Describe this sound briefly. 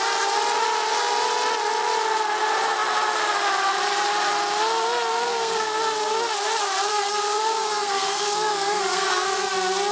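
DJI Mavic Mini quadcopter's motors and propellers whining steadily in flight, heard close-up from a camera mounted on top of the drone.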